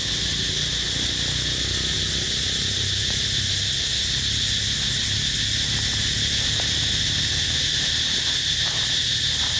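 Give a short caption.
Steady, high-pitched chorus of insects trilling continuously.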